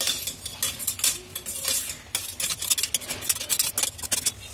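Metal slotted spatula stirring potato pieces in a stainless steel pressure cooker: irregular scrapes and clinks of metal on the pot.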